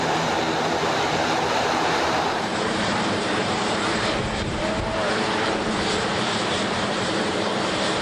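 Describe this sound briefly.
Cal Fire Grumman S-2T Tracker air tanker's twin Garrett TPE331 turboprop engines running loudly as it taxis, a steady propeller drone with several held tones over a rushing hiss.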